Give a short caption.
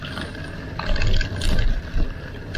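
Bicycle riding along a road, rattling with irregular sharp knocks and clicks over a steady background noise.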